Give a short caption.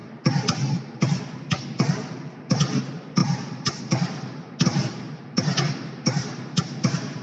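Footballs bounced on hard floors and caught in goalkeepers' hands, several players at once over a video call.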